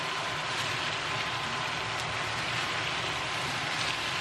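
Chicken drumsticks sizzling and bubbling in a wok as their sauce cooks down toward dry, an even steady hiss, over a steady low hum.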